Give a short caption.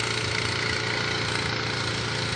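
Hot-water pressure washer running steadily, its spray hissing out under a rotary surface cleaner pushed across concrete, over a constant low hum.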